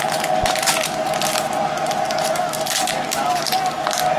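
Foil wrapper of a 2018 Topps Tier One baseball card pack crinkling and tearing as fingers peel it open, in irregular small crackles, over a faint steady hum.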